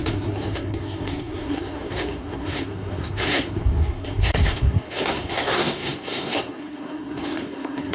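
Gift-wrapping paper being rustled and torn off a present by hand: scattered crinkles, then a run of louder rips about three and a half to six and a half seconds in, over a steady low hum.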